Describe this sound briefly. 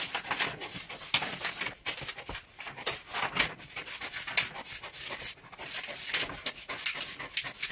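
Scissors cutting through a large sheet of pattern paper: repeated crisp snips mixed with paper rustling.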